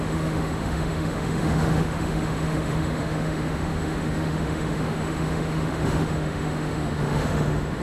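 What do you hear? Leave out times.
E-flite Apprentice trainer's electric motor and propeller droning steadily, heard from a camera on board the plane, with wind rushing past.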